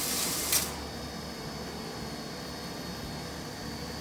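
A near-infrared coffee roaster running steadily with a low hum and airy hiss, its exhaust fan drawing hot air out to pull the drum back down to the preheat temperature. About a second in there is a short click, and the high part of the hiss cuts off.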